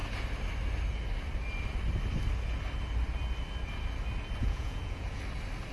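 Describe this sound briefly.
Steady low rumble of wind buffeting the microphone and water washing past, from a boat under way on choppy water.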